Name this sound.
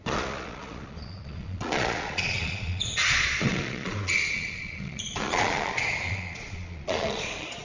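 squash rally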